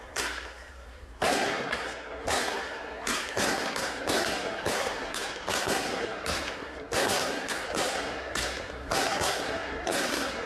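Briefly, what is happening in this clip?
Consumer firework cakes ('Creepy Freak Show', four chained together for 64 shots) firing in sequence.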